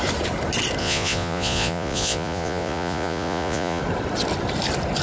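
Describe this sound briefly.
Scraping and digging in the wet shore sediment to gather sihi sea snails.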